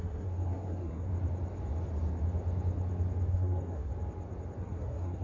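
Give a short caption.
Steady low rumble of the container ship HMM Daon's engines as the 366 m vessel moves slowly past, with a faint hum running through it.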